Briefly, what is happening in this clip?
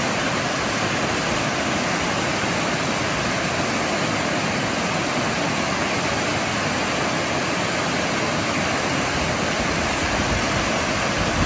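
Steady rush of a fast, shallow river tumbling over rocks in white-water riffles.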